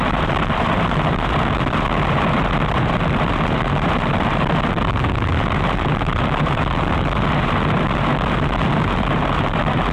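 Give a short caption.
Steady loud rush of wind and road noise on a bike-mounted camera while riding an e-bike along a road, with a faint steady hum underneath. It holds unchanged throughout.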